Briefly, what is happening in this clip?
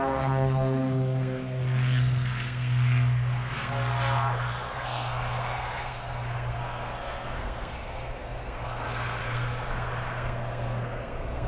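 Light twin-engine piston airplane taking off at full power: the engine drone slides down in pitch as it passes and climbs away, with a slow regular pulsing in its loudness.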